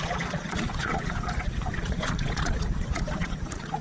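Seawater lapping and slapping against the hull and outrigger of a small outrigger canoe, with irregular small splashes and knocks.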